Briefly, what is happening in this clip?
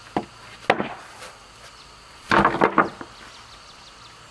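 Sawn wooden planks being dragged off a stack and set down.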